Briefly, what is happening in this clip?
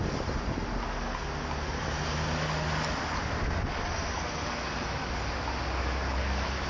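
Street traffic noise with a steady low rumble of wind on the microphone.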